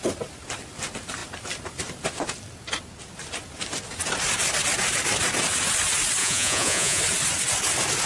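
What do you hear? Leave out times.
A paintbrush working finish onto a wooden board in short, scratchy strokes.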